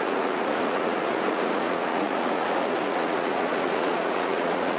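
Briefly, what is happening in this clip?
LS V8-swapped BMW E46 running on a chassis dyno: a loud, steady roar that holds one level throughout.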